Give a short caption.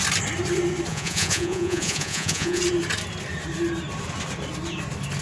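Domestic pigeons cooing.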